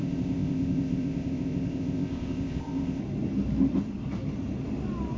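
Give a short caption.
Steady low rumble of a moving sleeper train's carriage, heard from inside the coach.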